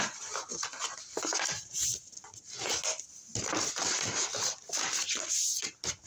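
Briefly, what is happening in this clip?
Cardstock being folded by hand and its creases pressed down: a run of irregular rustling and scraping strokes of stiff paper.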